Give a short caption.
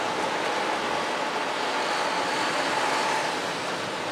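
MAN heavy military truck running as it drives across a wet sand beach.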